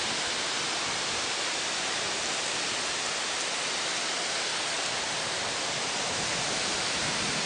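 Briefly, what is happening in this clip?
A tall, narrow waterfall dropping into a pool at the foot of a rock gorge: a loud, steady rush of falling water.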